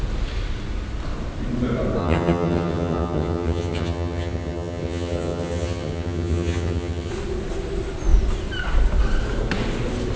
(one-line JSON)
{"title": "paris, church st. eustache, divine service", "description": "a small public divine service in the huge, old catholic church\ninternational cityscapes - social ambiences and topographic field recordings", "latitude": "48.86", "longitude": "2.35", "altitude": "54", "timezone": "Europe/Berlin"}